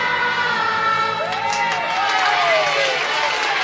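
A choir's last held chord ends in the first half-second. A crowd of voices then breaks into cheering and calling out, several voices overlapping, with a scattering of claps.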